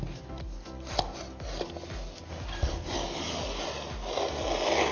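Plastic wallpaper spatula rubbing and scraping over fleece lining paper, pressing it into the bottom edge of the wall. A few light taps come first, then a steadier scraping that grows louder over the last couple of seconds.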